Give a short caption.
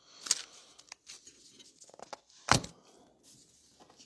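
Handling noise.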